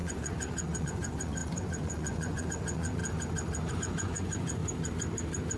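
Old Allis-Chalmers combine harvester running with its threshing gear engaged: a steady engine hum under a fast, even squeak, a bit of a squeak from the machinery.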